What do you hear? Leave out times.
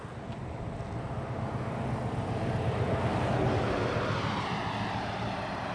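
Highway traffic.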